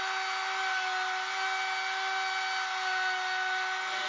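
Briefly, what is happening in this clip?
Ridgid compact trim router running with a flush-trim bit, trimming the overhanging Formica laminate flush with the MDF edge: a steady high motor whine that dips slightly in pitch as it takes the cut.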